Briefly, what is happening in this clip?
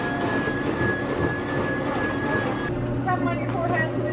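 Plush-toy stuffing machine running as a stuffed dog is filled.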